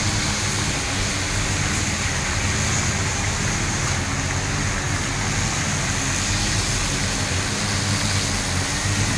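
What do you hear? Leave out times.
Steady splashing hiss of small pond fountain jets, under the faint, wavering hum of distant grass-cutting machines.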